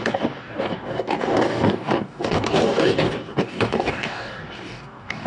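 Cardboard board-game box, paper rulebook and plastic insert being handled and packed away: a string of irregular small taps, knocks and rustles.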